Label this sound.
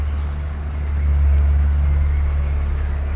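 traffic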